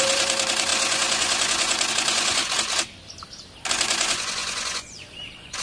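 A loud, fast, even rattling buzz that cuts out abruptly twice for under a second, with faint high bird chirps heard in the gaps. A single held tone sounds over roughly the first second.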